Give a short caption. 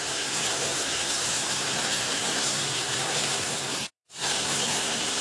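Heavy rain pouring down steadily on a paved yard and foliage.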